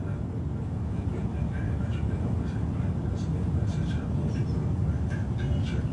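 Steady low rumble of outdoor background noise, with a few faint soft clicks.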